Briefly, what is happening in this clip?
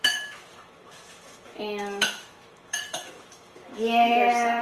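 A metal utensil clinking and scraping against a white ceramic baking dish while popcorn is stirred.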